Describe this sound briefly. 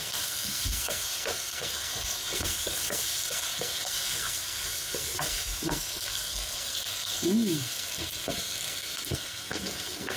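Minced meat and onions sizzling in oil in a non-stick frying pan, stirred with a plastic spatula that scrapes and clicks against the pan many times.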